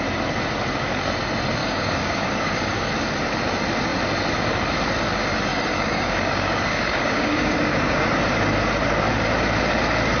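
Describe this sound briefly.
Airbus AS350 Écureuil helicopter running on the ground with its rotor turning: a steady high turbine whine over the rotor noise.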